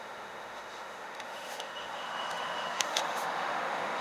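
Street traffic noise that swells from about halfway through, with one steady high-pitched tone held for about a second and a half in the middle and a few sharp clicks, the loudest two close together about three seconds in.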